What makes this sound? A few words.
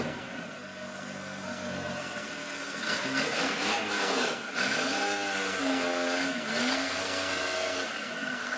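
snowmobile engine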